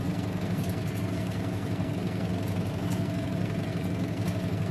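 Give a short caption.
A steady low mechanical hum, like a motor running.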